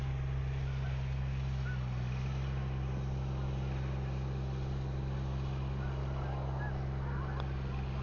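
A motor running steadily nearby: an even, low drone that does not change in pitch or level.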